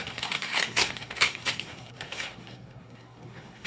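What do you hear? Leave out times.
A paper envelope being torn open and the letter inside pulled out and unfolded.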